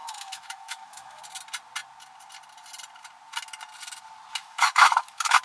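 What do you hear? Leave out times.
Small bolts and washers clinking and rattling against a steel ATV plow blade.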